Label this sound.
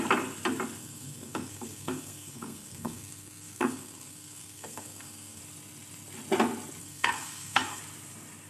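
frying pan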